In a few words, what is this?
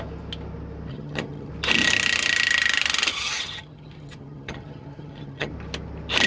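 power tool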